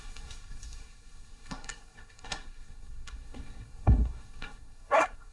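Scattered soft knocks and clicks of someone moving about a room, then a heavy low thump about three and a half seconds in and a short sharp clack a second later.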